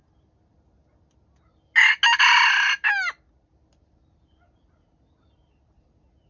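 Red junglefowl rooster crowing once, about one and a half seconds in: a short crow of just over a second, broken into a few parts and ending in falling notes.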